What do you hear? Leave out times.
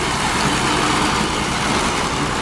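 Farm tractor's diesel engine running steadily while powering a SIPMA round baler.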